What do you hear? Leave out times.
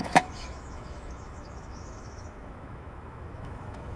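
Power tailgate of a Mercedes GLE 500e SUV closing.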